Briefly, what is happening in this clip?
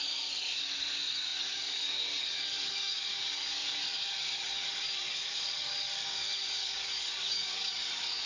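Honey Bee King 3 electric RC helicopter hovering just above the ground: a steady high motor whine over the lower hum of the spinning rotor. Its main blades are patched with scotch tape and balanced.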